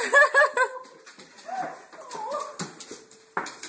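A dog whining: a quick run of about five short, high yelping whines in the first second, then a few longer, separate whines, one drawn out and steady just before a last call near the end.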